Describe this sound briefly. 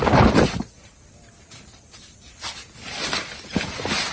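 Hand-harvesting of ripe cacao pods: sharp snaps and clicks at irregular intervals as pods are broken off their stalks, with rustling from dry leaves and a plastic bag.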